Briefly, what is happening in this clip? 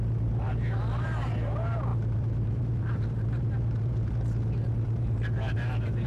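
Steady low drone of a semi truck's engine and road noise, heard inside the cab while cruising at highway speed.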